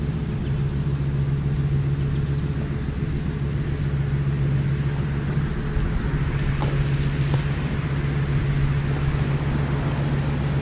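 A vehicle engine idling steadily close by, with an even low hum. About six seconds in, a short swish and a sharp click as a thrown rope goes up through the tree's branches.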